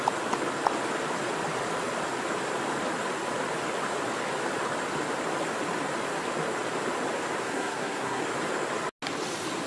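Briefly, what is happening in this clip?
River water rushing steadily over rocks.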